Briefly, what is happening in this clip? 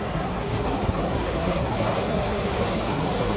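Steady rushing noise of the shop's air conditioning or extractor fan.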